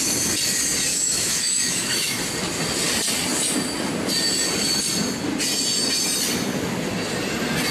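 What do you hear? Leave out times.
Freight train's boxcars and tank cars rolling past: a steady rumble of steel wheels on rail, with faint high wheel squeal coming and going and scattered clicks as wheels cross rail joints.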